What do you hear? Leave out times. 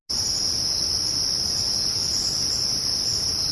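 Crickets chirping in a dense, steady night chorus.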